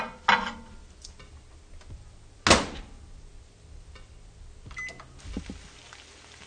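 A plate set on a Panasonic microwave oven's glass turntable with two light clinks, then the microwave door shut with a loud slam about two and a half seconds in. A short keypad beep follows about five seconds in as the oven is started.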